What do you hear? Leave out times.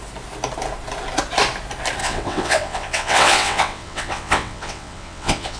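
Cardboard product box with a clear plastic window being handled and pulled apart: scattered light clicks and taps.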